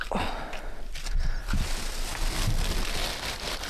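Footsteps on stony, gravelly ground, a few soft scuffs and thuds.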